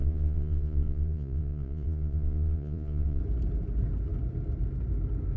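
Lada Niva driving along a snow-covered road, heard from inside the cabin: a steady low rumble of engine and tyres.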